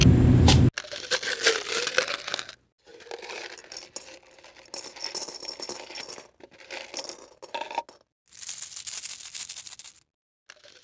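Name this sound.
coins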